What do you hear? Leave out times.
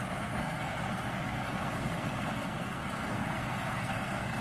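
Rostselmash SK-4 self-propelled combine harvester running steadily as it drives across the field: its diesel engine and machinery make a loud, continuous drone.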